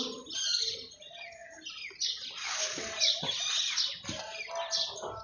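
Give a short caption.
Rose-ringed parakeet chirping and chattering in a quick series of short, high calls.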